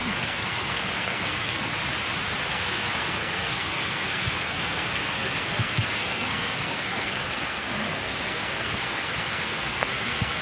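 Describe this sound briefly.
A steady, even rushing hiss of outdoor background noise.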